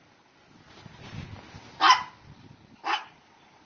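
A dog barking twice, short single barks about two and three seconds in, with a low rumble before them.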